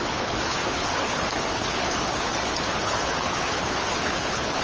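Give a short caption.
Steady rain falling: an even hiss with many scattered sharp drop taps.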